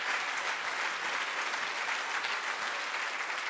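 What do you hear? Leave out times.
A large audience applauding, the clapping slowly dying away.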